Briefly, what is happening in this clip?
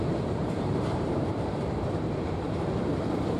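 Freight cars of a Norfolk Southern manifest train, mostly covered hoppers, rolling past close by: a steady rumble of steel wheels on the rails, with a few brief high clicks from the wheels and rail joints.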